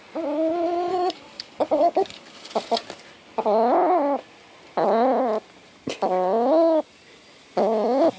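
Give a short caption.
Hen calling.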